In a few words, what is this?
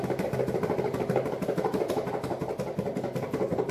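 shaken container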